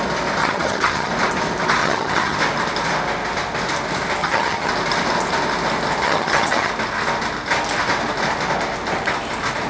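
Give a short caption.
Steady rain falling: an even hiss with a dense patter of single drops.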